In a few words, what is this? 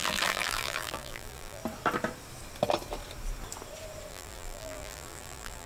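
pouring liquid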